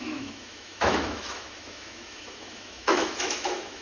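A door shutting with a single sharp thump about a second in, followed near the end by a short run of clicks and knocks.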